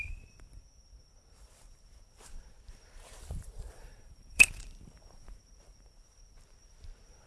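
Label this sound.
slingshot launcher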